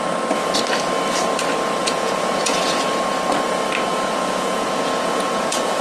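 A few faint, short clicks and taps as small rubber toy-vehicle erasers and their plastic parts are handled and set down on a desk, over a steady hiss with a thin constant tone.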